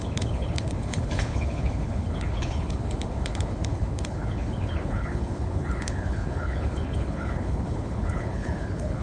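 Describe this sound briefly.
Birds calling on and off, some in short falling calls, over a low steady rumble. Scattered sharp crackles come from a small fire of sticks and paper burning low in a kettle barbecue.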